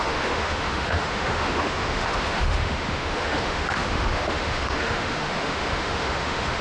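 Steady rush of river water, an even hiss, with a few faint clicks scattered through.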